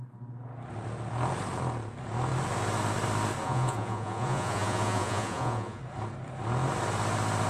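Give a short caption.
Microwave oven cooling fan motor powered on the bench through hand-held test leads, running with a loud electrical hum and a rush of air.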